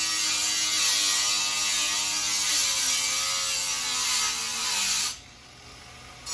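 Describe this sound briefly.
Corded angle grinder cutting through a metal TV wall-mount plate.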